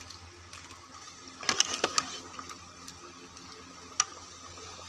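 A metal ladle knocking and scraping against an aluminium cooking pot while stirring a curry, with a quick cluster of clinks about two seconds in and a single clink about four seconds in. Underneath is a steady hiss from a pot of water at a rolling boil.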